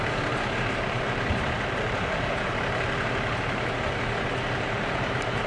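Diesel engine of a parked emergency vehicle idling steadily.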